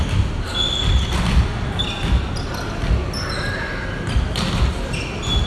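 Sneakers squeaking on a hardwood gym floor, with irregular dull thuds of footfalls and ball bounces and faint voices, all echoing in a large hall.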